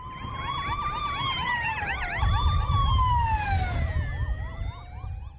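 Emergency-vehicle sirens on escort motorcycles, loud: a slow wail rising and falling in pitch twice, overlaid with a fast yelp sweeping about four times a second, over a low engine rumble. The sirens cut off just before the end.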